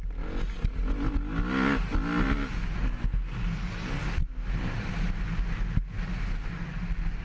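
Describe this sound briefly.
Motocross bike engine revving hard and easing off over and over as the bike accelerates and brakes around the track, heard close up from the onboard camera, with a heavy low wind rumble on the microphone and jolts from the bumps.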